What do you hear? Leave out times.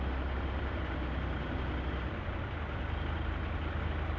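Heavy diesel semi-truck engine running under way, likely the cabover Peterbilt's Caterpillar. Its low drone steps in pitch several times, over road and cab noise.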